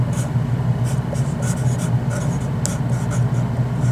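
Sharpie felt-tip marker writing on paper: a run of short, irregular strokes, over a low steady hum.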